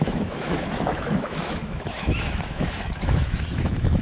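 Wind buffeting the microphone over choppy lake water, with irregular splashing from a canoe being paddled into a headwind.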